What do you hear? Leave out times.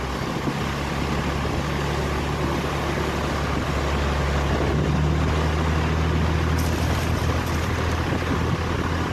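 A small motor launch's engine running under power as the boat pulls away.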